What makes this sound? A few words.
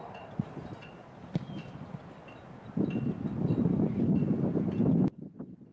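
football kick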